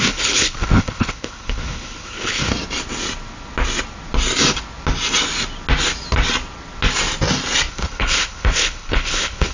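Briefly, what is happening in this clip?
Chalk writing on a small chalkboard close to the microphone: an irregular run of short scratchy strokes and taps.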